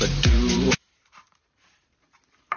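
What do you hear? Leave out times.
Small fluffy puppy barking, a string of about five short yaps in quick succession.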